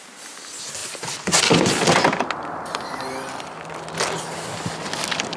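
A cardboard box being slid and set down in a car boot: a quick run of scraping and knocking about one and a half seconds in, the loudest part, followed by a few lighter knocks.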